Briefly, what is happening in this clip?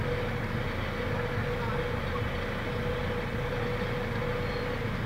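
Petrol car engine idling rough and misfiring, heard from inside the cabin as a steady running hum. The misfire comes from a spark plug boot that was not seated properly, so the spark was arcing through the rubber boot to the engine body.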